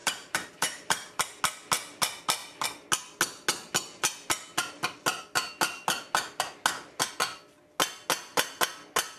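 Rubber mallet striking a sheet-metal strip wrapped over a 5-inch aluminum round bar held in a vise, bending the strip into a curve. The blows come steadily, about four a second, each with a short metallic ring, and pause briefly about seven and a half seconds in.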